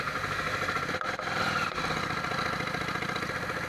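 Motorcycle engine running as the bike pulls away from a standstill and gathers speed, a little louder about a second in.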